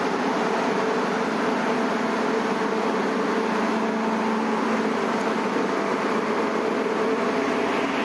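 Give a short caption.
Steady machinery noise in a centrifugal chiller plant room: a dense rush with several steady hum tones in it, starting a moment in and holding level throughout.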